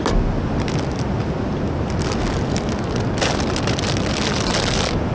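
A plastic carrier bag crinkling and rustling as it is rummaged through, in bursts that are thickest from about halfway to near the end. A single sharp click comes just after the start.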